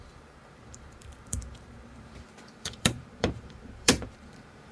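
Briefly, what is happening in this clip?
Small plastic building bricks clicking together as they are pressed on and fitted, in scattered single clicks.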